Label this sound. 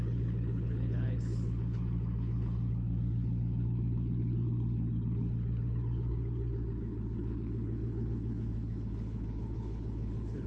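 car engine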